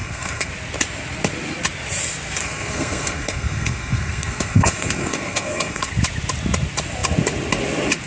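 A series of irregular sharp taps and knocks, a few a second with the loudest about four and a half seconds in, over a low rumbling background.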